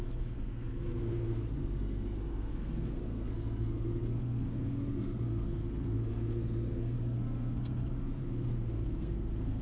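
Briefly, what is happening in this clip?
Tractor engine running steadily under way, heard from inside the cab as a constant low drone.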